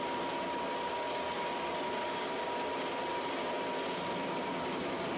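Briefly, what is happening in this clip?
Animal feed pellet mill running steadily while being fed mash: a loud, dense, unbroken machine noise with a steady high whine through it.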